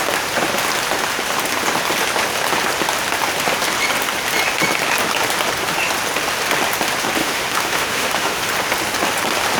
Telaya, Veracruz, Mexico - Light Rain
Light rain in a field of bananas trees
AB setup by 2 B&k 4006
Veracruz de Ignacio de la Llave, México, 4 February 2020, 10:00